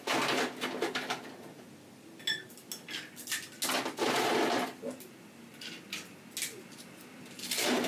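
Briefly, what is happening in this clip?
Household clatter off to the side: scattered knocks and clicks.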